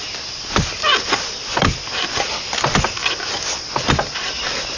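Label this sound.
chopping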